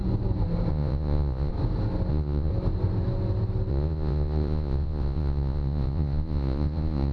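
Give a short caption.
Mazda Miata's four-cylinder engine pulling hard on track, heard from inside the cabin.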